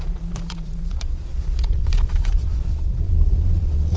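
Mercedes-AMG C63 S coupe's 4.0-litre twin-turbo V8 and road noise heard from inside the cabin as the car pulls away, a low rumble that builds gradually, with a few faint ticks.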